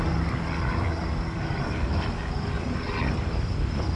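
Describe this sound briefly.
Low, steady rumble of distant aircraft jet engines across the airfield, mixed with wind buffeting the microphone.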